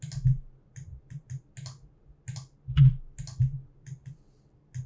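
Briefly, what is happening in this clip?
Computer keyboard keys and mouse buttons clicking in irregular clusters of taps.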